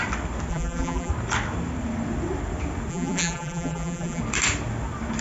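A few sharp, separate clicks of small plastic toys being handled and tried out.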